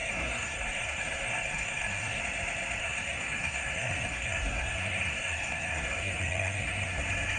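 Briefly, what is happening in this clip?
Model locomotive sound decoder playing a recorded EMD 567 diesel prime mover running steadily.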